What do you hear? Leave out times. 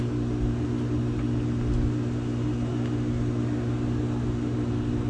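Steady low machine hum made of several steady tones over a faint hiss.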